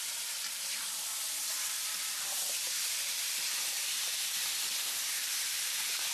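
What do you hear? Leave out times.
Raw beef pieces sizzling in hot oil and spices in an iron karai, starting at once as the meat is tipped in, while a metal spatula stirs and scrapes with occasional clinks against the pan.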